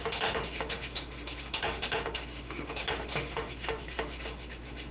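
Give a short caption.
Wire whisk stirring in a stainless steel saucepan.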